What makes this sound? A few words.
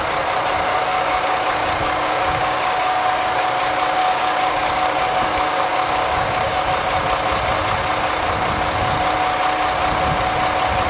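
diesel train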